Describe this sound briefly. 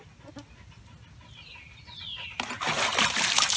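Husky puppy scrambling out of a plastic tub of rainwater.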